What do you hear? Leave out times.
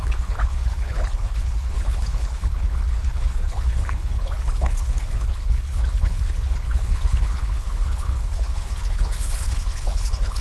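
Small river trickling and babbling, with many small plinks of water throughout, over a steady low rumble.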